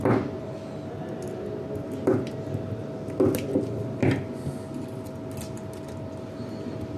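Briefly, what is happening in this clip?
Battery spot welder firing short pulses to weld nickel strips onto NiCd cells of a drill battery pack: about seven sharp snaps at uneven intervals.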